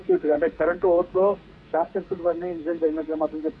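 Continuous speech only: a news reporter talking in Telugu, with a thin, narrow sound like a voice over a phone line.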